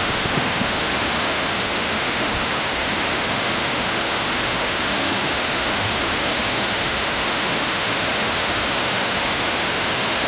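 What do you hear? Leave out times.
Steady rushing of whitewater pouring over a rocky river drop.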